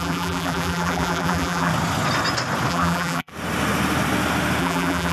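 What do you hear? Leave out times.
Heavy diesel dump truck engines running steadily.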